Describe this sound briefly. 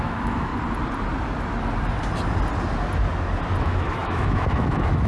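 Road traffic on a busy city street.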